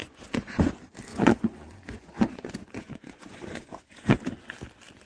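Crinkling and rustling of a plastic-wrapped cardboard parcel being handled, with irregular sharp crackles and knocks, the loudest about one and a half seconds in and just past four seconds.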